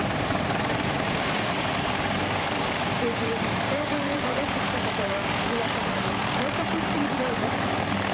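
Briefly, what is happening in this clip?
A formation of several military helicopters hovering together, attack and light observation types among them. Their rotors and turbines make a continuous, steady drone with a low throb.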